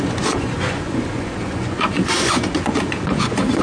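Swivelling chrome ball vents of a Pontiac Cool-Pack air conditioning unit turned by hand: scattered clicks and scrapes, one sharp click about half a second in and a cluster of them from about two seconds.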